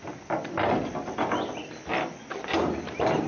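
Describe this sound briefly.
Footsteps walking along the walkway between the rails of a railway track.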